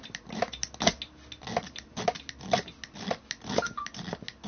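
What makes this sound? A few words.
file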